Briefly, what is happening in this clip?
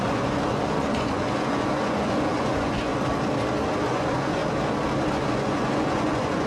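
Narrow-gauge forest railway train heard on board: the diesel locomotive's engine running steadily under load, with the continuous rumble of the passenger cars rolling on the 762 mm track and a few light clicks from the rails.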